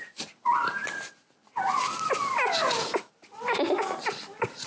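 Three-day-old newborn puppy squeaking and whimpering in a string of short, high-pitched cries that slide up and down in pitch, with faint clicks between them.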